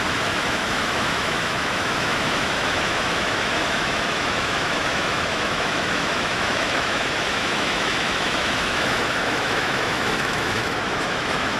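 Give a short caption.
Steady rushing wind noise on the microphone of an onboard camera, mixed with the electric motor and propeller of a Carbon-Z Cub RC plane in flight.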